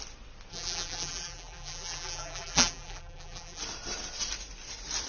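Cloth rustling as folded linen sarees are handled and set down on a table, with a sharp tap a little after two and a half seconds in.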